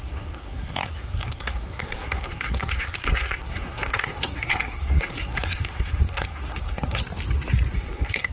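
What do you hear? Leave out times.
Several cats and kittens crunching dry kibble: many quick, irregular crunches and clicks of chewing, over a low steady rumble.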